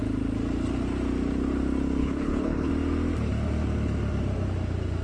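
Dirt bike engine running under throttle on a dirt trail, its note climbing slightly, then changing abruptly about three seconds in.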